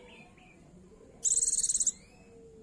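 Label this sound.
white-eye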